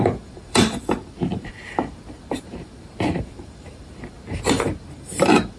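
Clear plastic magnetic one-touch card case halves being handled on a table: a string of light plastic clicks, taps and short scrapes, the loudest about a second in.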